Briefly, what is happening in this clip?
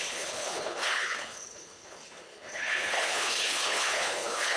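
Simple electromagnetic trains (batteries with neodymium magnets at each end) running through bare copper and aluminium wire coils, making a hiss that comes and goes.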